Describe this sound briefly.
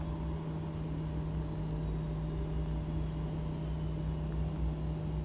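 Steady low hum with a faint rumble beneath it, even throughout, with no distinct knocks or clinks.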